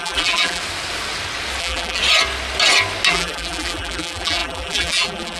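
Large metal spoon stirring pork stew in a big metal pot, scraping and knocking against the pot in irregular strokes over steady sizzling. The stirring strokes stop about five seconds in, leaving only the sizzle.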